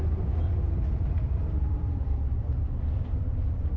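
Wooden abra water taxi's inboard diesel engine idling at the pier, a steady low rumble.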